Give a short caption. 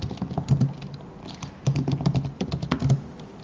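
Typing on a computer keyboard in quick bursts of keystrokes with short pauses between them.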